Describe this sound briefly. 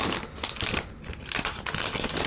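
Plastic blind-bag packaging crinkling and rustling as it is handled and opened, with the figure's paper insert and plastic wrapping pulled out.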